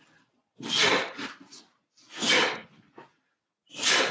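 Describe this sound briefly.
Sharp, forced exhalations of a Taekwon-Do practitioner working through a pattern, one hissing breath with each technique.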